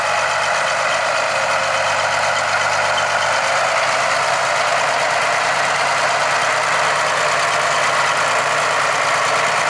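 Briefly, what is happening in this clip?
Tractor diesel engine running under load while a front-loader tractor pushes and packs chopped maize on a silage pile.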